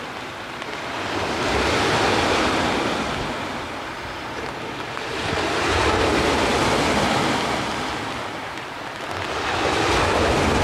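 Black Sea waves breaking on a pebble beach and washing back over the stones, the surf swelling and fading about every four seconds.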